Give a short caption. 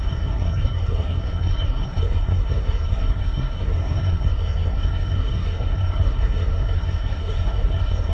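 Diesel locomotive engine idling steadily, a fast low beat with a steady high-pitched whine over it.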